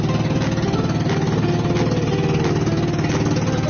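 Small engine of a bangka (outrigger boat) running steadily under way, with a fast, even chugging beat.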